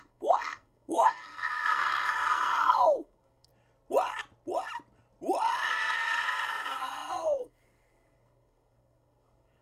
Sound effects > Animals
A harpy crying. Human imitation.
scream, harpy, mystery, Blue-brand, horror, cry, woman, Blue-Snowball